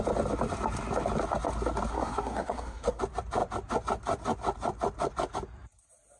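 Fishing boilies being shaken with a dusting of stick mix powder in a container: a rattling, rubbing shuffle that settles into a fast, even rhythm of about seven shakes a second, then stops near the end.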